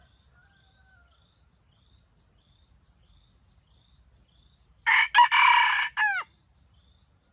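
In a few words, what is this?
rooster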